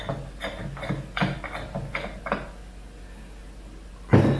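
Light clicks and knocks of a telescope mount being handled and fitted onto its tripod head: a quick run of small taps, then a louder knock near the end.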